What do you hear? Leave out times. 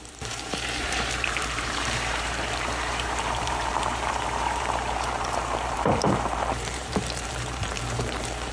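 Eggs and sliced green onion sizzling in hot oil in a nonstick frying pan as they are scrambled with a wooden spatula, with frequent short clicks and scrapes of the spatula on the pan.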